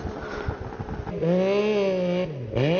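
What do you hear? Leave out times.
Snowmobile engine revving up and down over wind noise.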